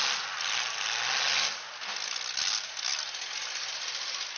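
Demolition derby trucks' engines running and revving hard, a loud, rough din that rises and falls, with one dipping briefly about two seconds in.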